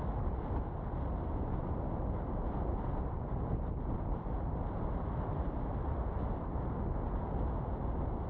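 Wind buffeting the microphone: a loud, steady, low rumble with no breaks.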